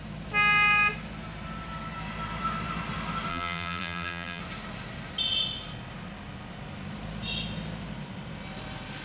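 Steady engine and road noise inside a moving Toyota microbus, with one loud vehicle-horn honk lasting about half a second about half a second in. Two brief, higher-pitched toots follow around the middle.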